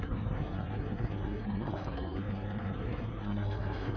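A crane's engine running steadily, heard from inside the operator's cab while the crane holds a suspended concrete block.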